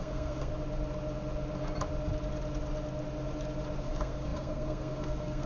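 Steady low hum with a few faint, scattered ticks from thread being wrapped by hand around a lure hook held in a vise.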